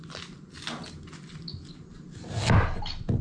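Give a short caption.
A kitchen knife working an onion on a wooden chopping board: faint scraping and rustling as the onion skin is pared off.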